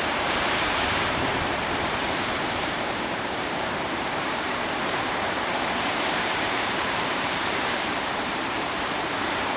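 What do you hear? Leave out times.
Steady wash of Tasman Sea surf breaking on a rocky coast.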